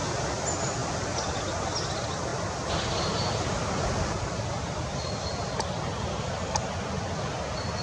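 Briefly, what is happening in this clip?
Steady outdoor background hiss with faint, short, high-pitched chirps and a few small clicks scattered through it.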